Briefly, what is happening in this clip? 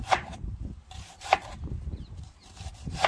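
Kitchen knife slicing onions on a wooden cutting board.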